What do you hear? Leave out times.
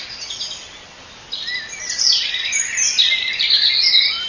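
Small birds chirping and twittering in quick overlapping bursts, with a couple of brief lulls.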